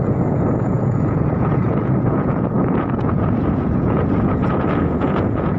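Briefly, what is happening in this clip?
Wind rushing over the microphone of a moving motor scooter, with the scooter's engine running steadily underneath.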